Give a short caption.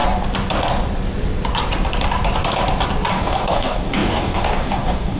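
Computer keyboard being typed on: runs of quick keystroke clicks with brief pauses between them.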